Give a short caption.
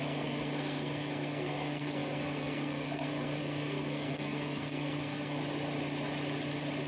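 Metal engine parts clinking and knocking as a piston and connecting rod are driven up out of a Land Rover 300Tdi cylinder block.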